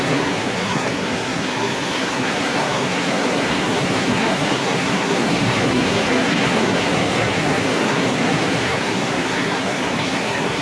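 Torrential rain and hail pelting the pavement and buildings in a severe thunderstorm, a loud, dense, steady rush of noise.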